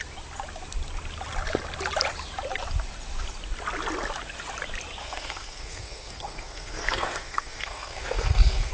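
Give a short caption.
Creek water sloshing and swishing around a wading angler's legs.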